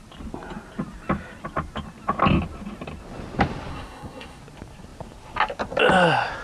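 Scattered clicks, knocks and scrapes of a hand working the oil filter loose and out of a Kawasaki STX-15F jet ski's engine bay, with a louder knock about two seconds in and another about a second later. Near the end comes a short, loud, pitched sound that falls in pitch.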